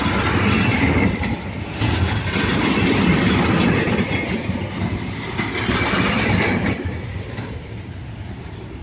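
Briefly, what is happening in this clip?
Freight train of container flat wagons rolling past close by: a steady rumble of steel wheels on the rails that swells and eases in slow waves as the wagons go by.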